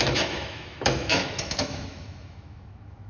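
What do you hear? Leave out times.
A series of irregular sharp metallic clicks and clunks, as a ratchet strap is worked to draw the webbing tight through the shackle.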